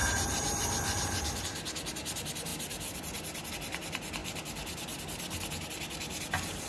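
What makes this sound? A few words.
sanding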